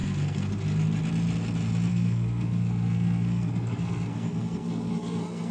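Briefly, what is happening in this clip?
1960 Evinrude Fisherman 5.5 hp outboard, a twin-cylinder two-stroke, running in reverse.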